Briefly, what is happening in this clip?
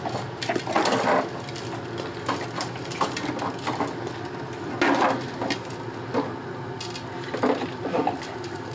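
Plastic ride-on toy wheels rolling and rattling over concrete, with irregular clattering knocks.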